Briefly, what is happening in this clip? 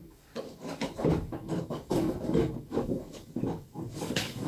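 A car's front bumper being handled and fitted to the car.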